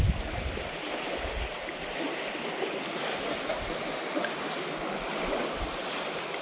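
Steady, even hiss of moving water, with a few faint low thumps of wind on the microphone.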